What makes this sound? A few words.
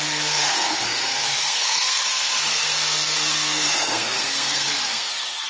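biscuit joiner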